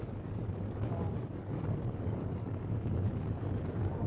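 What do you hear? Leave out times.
The four Zenoah 22cc two-stroke petrol engines of a large-scale RC Handley Page HP42 model droning steadily in flight, mixed with wind rumbling on the microphone.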